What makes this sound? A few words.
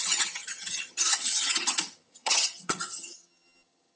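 tearing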